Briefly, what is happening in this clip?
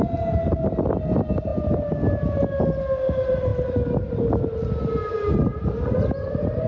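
Civil air-defence siren sounding the air-raid alert signal in a test.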